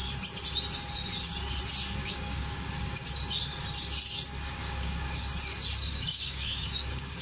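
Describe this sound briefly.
A group of lovebirds chattering in a cage: constant, overlapping high chirps with no pause, over a faint steady hum.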